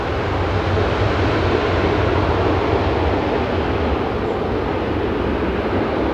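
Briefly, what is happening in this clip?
Boeing 737-800 jet with CFM56 turbofan engines landing. The engine noise builds as it passes.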